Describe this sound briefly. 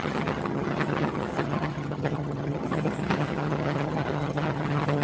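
Motorcycles cruising in a group, their engines running with a steady low hum, heavily mixed with wind rushing over the microphone of a moving bike.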